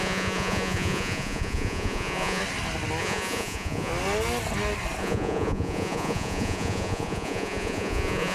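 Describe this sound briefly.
Ski-Doo snowmobile engine revving up and down over and over as the throttle is worked on and off.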